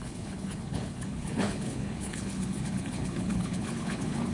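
A motor vehicle's engine running, a steady low hum that grows louder near the end, with a few faint plastic clicks from a screw being turned into a toy train.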